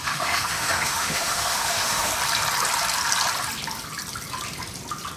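Tanning solution draining off a soaked deer hide held up over a plastic bucket, trickling and splashing into the liquid below. The flow eases off after about four seconds.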